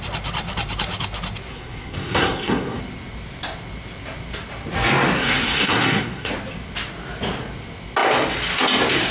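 Kitchen handling sounds. First comes a fast, crackly paper rustle as grated cheese is tipped out of its wrap. Then come knocks and clatters of utensils and dishes being moved and set down on the counter, the loudest pair of knocks near the end.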